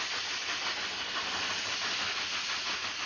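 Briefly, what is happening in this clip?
Two steam locomotives working a train: a loud, steady hiss of steam and exhaust, with fast, even chuffs pulsing under it.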